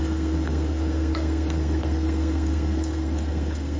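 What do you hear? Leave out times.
A spoon stirring thick gram-flour and vegetable batter in a glass bowl, with scattered light clicks of the spoon against the glass. A steady low hum runs underneath.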